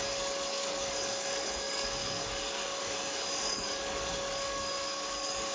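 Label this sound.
vacuum cleaner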